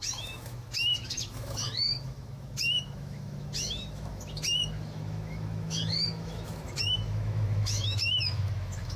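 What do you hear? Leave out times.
Young goldfinch × canary mule fledgling calling.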